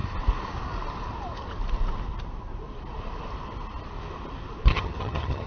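Small waves lapping and washing over the sand at the water's edge, close to the microphone, with a sudden knock or splash against it about five seconds in.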